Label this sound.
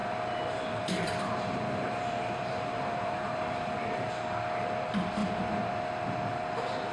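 display machine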